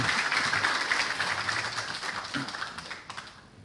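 Audience applause, a dense patter of many hands clapping that dies away over about three seconds.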